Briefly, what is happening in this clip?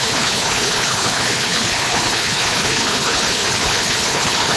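Waterfall cascading down stepped rock ledges.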